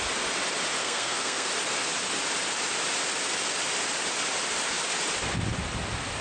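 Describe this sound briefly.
Steady rushing of water from a partly frozen mountain waterfall, with low gusts of wind buffeting the microphone.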